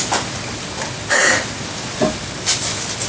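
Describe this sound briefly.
Scissors snipping through a taped paper envelope, with paper rustling.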